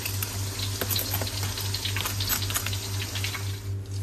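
Hot oil sizzling with scattered crackles and pops as vegetable fritters deep-fry in a wok, over a steady low hum.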